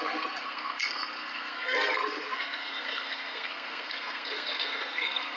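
Garden tractor with a front-mounted snowblower running through deep snow, a steady rushing noise. There is a sharp click about half a second in and a louder short burst about one and a half seconds in.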